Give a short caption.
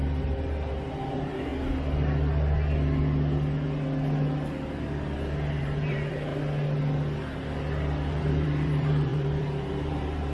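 Downtown street ambience: a steady low hum of vehicle engines that swells and fades, with people's voices now and then.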